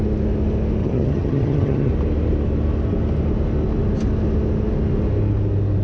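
Vehicle engine and road noise heard from inside the cabin while driving on a dirt road: a steady low hum whose note drops lower about five seconds in.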